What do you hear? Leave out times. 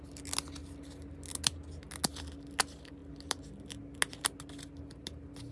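Crinkling of a clear plastic package and handling and peeling of paper sticky notes, many small scattered rustles and clicks.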